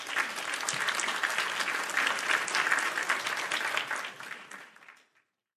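Crowd applauding, a dense patter of many hands clapping that holds steady, then fades out about five seconds in.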